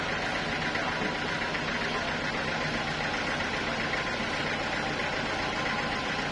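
Band sawmill running steadily, a continuous machine sound with a fast, even pulse.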